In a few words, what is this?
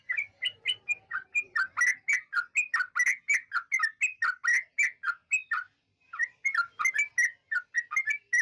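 bulbul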